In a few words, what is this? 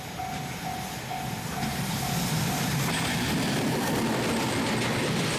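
freight train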